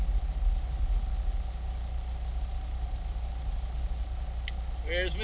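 Steady low rumble of wind buffeting the microphone, with a single faint click about four and a half seconds in. A man says a word near the end.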